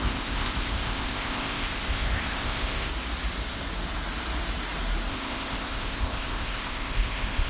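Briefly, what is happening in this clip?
Steady rain falling, a constant hiss with a low rumble underneath.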